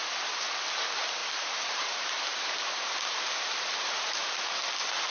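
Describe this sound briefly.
Steady rain falling: an even hiss with many scattered ticks of individual drops.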